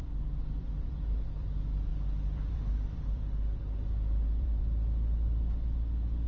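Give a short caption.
In-cab sound of a 2019 Benimar Sport 363 camper's 2.0-litre Ford diesel engine and road rumble while driving, the engine note stepping up and down in pitch as it pulls away and gathers speed.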